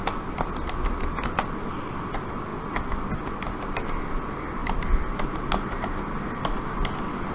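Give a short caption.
Typing on a computer keyboard: irregular key clicks as a short phrase is typed out.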